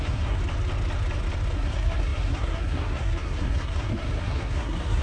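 Universal U445 DT tractor's diesel engine running steadily at idle, heard from the driver's seat as a loud, fast, even low throb.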